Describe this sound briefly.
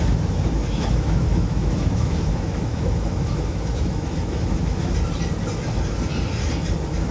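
Moscow Monorail train, rubber-tyred and driven by a linear induction motor, running along its elevated concrete beam and heard from inside the car.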